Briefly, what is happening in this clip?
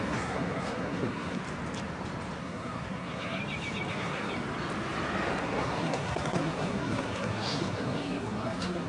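Road traffic going by, a car passing with a steady rumble and tyre noise.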